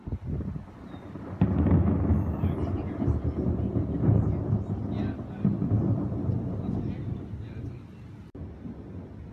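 A long roll of thunder. It starts suddenly about one and a half seconds in, stays deep and loud for several seconds, then dies away near the end.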